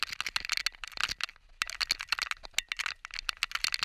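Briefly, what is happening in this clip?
Mountain bike clattering and rattling over a bumpy grass descent: a dense run of irregular clicks and knocks over a steady rolling hiss.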